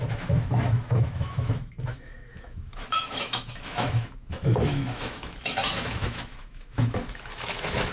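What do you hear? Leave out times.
Clinking and knocking of small metal tools and parts being handled: a string of separate clicks and clatters.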